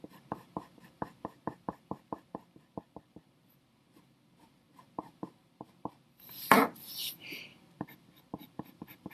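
Pencil hatching strokes scratching on paper: quick short lines at several a second, stopping and starting again. About six seconds in comes a louder, longer rustle and bump, then a few more strokes.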